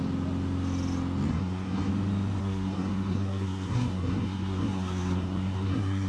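Off-road 4x4's engine running steadily at low revs as the vehicle is winched slowly forward through deep mud.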